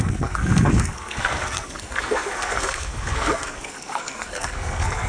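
Wind buffeting the microphone in loud low gusts, easing after about a second and a half and picking up again near the end, over lake water lapping with many small clicks and splashes.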